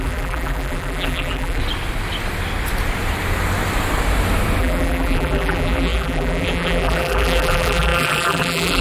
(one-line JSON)
{"title": "花蓮市民生里, Taiwan - soundwalk", "date": "2014-02-24 14:43:00", "description": "Traffic Sound, Through the different streets, Walking into the street markets and shops\nBinaural recordings\nZoom H4n+ Soundman OKM II", "latitude": "23.98", "longitude": "121.61", "timezone": "Asia/Taipei"}